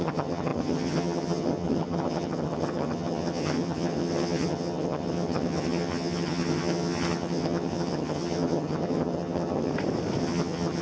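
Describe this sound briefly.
Strong wind buffeting the microphone over rushing, splashing water on a rough sea.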